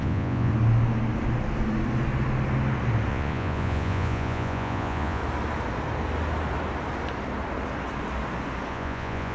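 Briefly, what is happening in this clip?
Steady hiss of rain and traffic on a wet city street.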